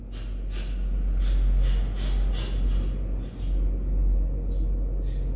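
Washing up by hand at a kitchen sink: a run of short, irregular hissing splashes and rubs, over a steady low hum.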